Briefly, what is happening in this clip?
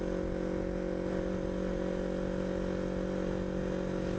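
Sport motorcycle's engine under way.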